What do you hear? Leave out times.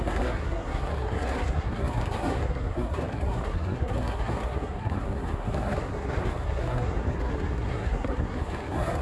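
Wind buffeting the microphone over the steady rumble of a moving train, as heard from its open window.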